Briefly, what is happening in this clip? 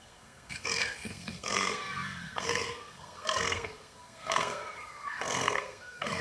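Fallow buck croaking in the rut.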